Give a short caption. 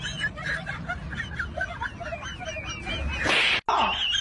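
Birds chirping and warbling continuously.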